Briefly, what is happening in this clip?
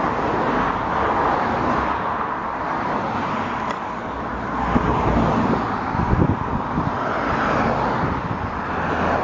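Road traffic: vehicles driving past on a tarmac road, a steady rushing noise of tyres and engines that swells and fades as they pass.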